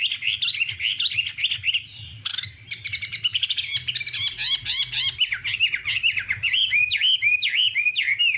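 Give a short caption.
Chinese hwamei singing a loud, continuous run of rapid, varied warbled phrases.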